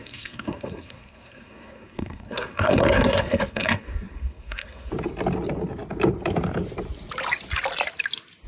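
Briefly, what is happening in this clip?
Water splashing, sloshing and dripping in a plastic tub as a hand moves toy cars through it, in irregular bursts with short pauses between.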